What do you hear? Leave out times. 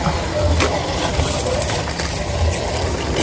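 A 1/10-scale RC rock crawler (SCX10-based, brushless motor and three-gear transmission) working over rocks: its motor and gears whine, rising and falling with the throttle, over scattered clicks of rocks and tyres. Low rumbling comes and goes underneath.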